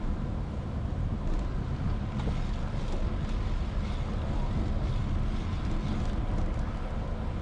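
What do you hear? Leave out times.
Steady wind rumble buffeting the microphone of a camera riding on a moving bicycle.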